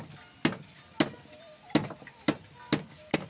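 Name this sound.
food chopping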